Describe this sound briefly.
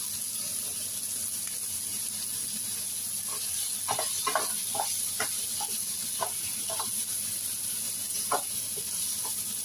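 Pork pieces with onions and potatoes sizzling in oil in a nonstick frying pan, a steady hiss, while a spatula stirs and turns them with irregular taps and scrapes against the pan.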